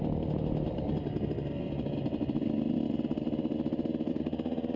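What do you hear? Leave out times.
Dirt bike engine running as it is ridden.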